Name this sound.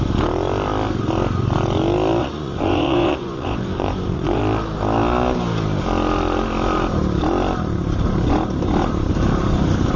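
dirt bike engine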